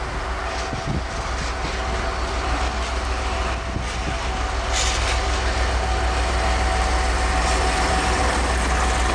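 A 2M62U twin-section diesel locomotive, its two-stroke V12 diesel engines rumbling low and steady, growing louder as it approaches and passes close by.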